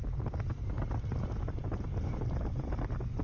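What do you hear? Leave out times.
Wind buffeting the microphone of a moving motorcycle: a steady low rumble with many short knocks and rattles through it.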